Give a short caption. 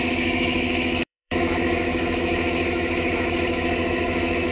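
River passenger launch's engine running steadily, heard on board as a constant even hum.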